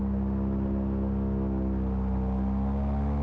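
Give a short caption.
Airboat engine and propeller running steadily.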